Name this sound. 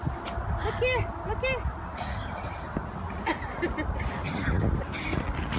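voice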